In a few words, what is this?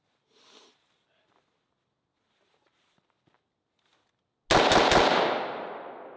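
rifle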